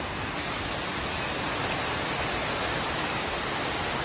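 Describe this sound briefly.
Waterfall of many strands of water falling down a rock face into a pool.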